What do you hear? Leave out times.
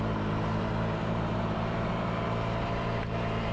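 A 49cc scooter engine under way.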